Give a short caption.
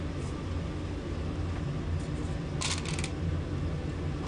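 Steady low machine hum with several short sharp clicks and taps.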